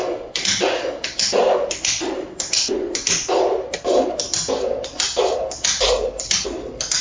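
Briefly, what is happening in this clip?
Small magnetic balls clicking and rattling in quick, uneven runs as slabs of them are snapped into place on a magnetic-ball build.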